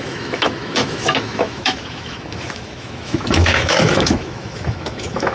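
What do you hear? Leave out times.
Scattered sharp knocks and clunks of gear being handled aboard a boat.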